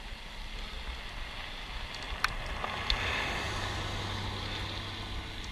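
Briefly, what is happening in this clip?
Wind buffeting the microphone over bicycle tyre noise on a gravel road, with a few sharp ticks.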